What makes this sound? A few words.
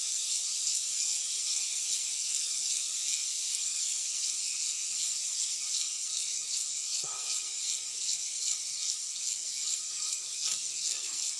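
insects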